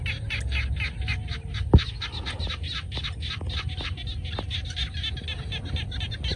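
Frogs calling in floodwater: a steady chorus of rapid pulsed croaks, several a second. A sharp click about one and a half seconds in, with low wind rumble on the microphone throughout.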